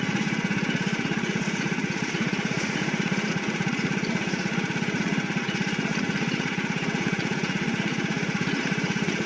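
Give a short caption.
Small air-cooled engine running steadily, driving a sugarcane juice machine's crushing rollers through belts and pulleys while cane is fed through.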